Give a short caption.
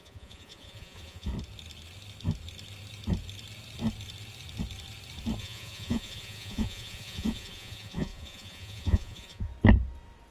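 Hand-cranked circular sock knitting machine running.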